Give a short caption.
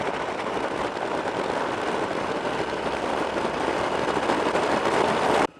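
Wind and road noise from a motorcycle riding at road speed, a steady rushing with the engine underneath, heard with wind on the microphone.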